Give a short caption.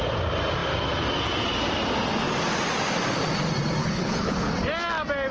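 Boeing C-17 Globemaster III's four turbofan jet engines at takeoff power as the transport climbs out.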